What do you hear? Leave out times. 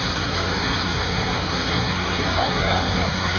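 Steady low machine hum of the pump driving a suction hose as it discharges sand and water into a sack. Voices talk faintly over it.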